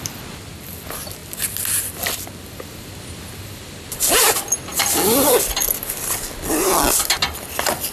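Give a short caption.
Camping gear handled on a table: scattered rustling, scraping and small metallic clinks and knocks.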